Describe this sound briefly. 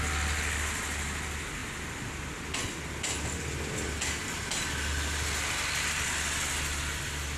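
Passenger train carriages rolling past. Their wheels click sharply over a rail joint, usually in pairs as each bogie crosses, over a steady rolling rumble and low hum.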